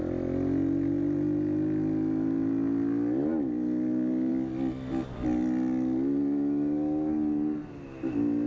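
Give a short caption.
Motorcycle engine heard from the rider's seat as the bike is ridden along a street. The engine note climbs and falls several times, with brief dips in loudness between pulls.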